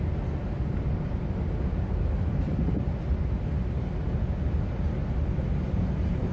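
Steady, loud low rumble on the open deck of the car ferry Armorique as it pulls away from the berth: the ship's engines under way mixed with wind on the microphone.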